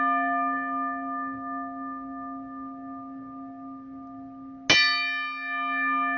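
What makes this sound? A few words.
bell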